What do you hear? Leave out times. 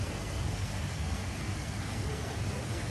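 Indoor waterfall, the Rain Vortex, falling into its basin: a loud, steady rush of water with a low rumble underneath.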